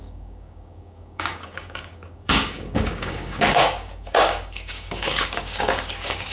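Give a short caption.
Blu-ray cases and packaging being handled.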